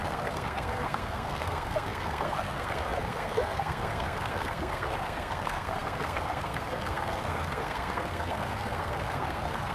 溪底田, 台東縣太麻里鄉 - Beside the river
stream, Beside the river, Bird call
Zoom H2n MS+XY